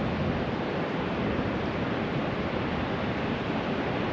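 Steady, even rush of wind and water at a lagoon shore, with no single events standing out.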